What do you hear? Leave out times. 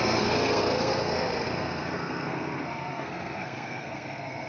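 A motor vehicle passing on the bridge road.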